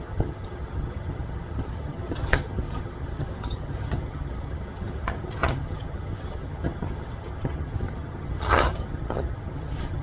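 Small carved basswood parts clicking and tapping as they are handled and set down on a wooden workbench, with hands brushing the bench; one longer rustle near the end, over a steady low hum.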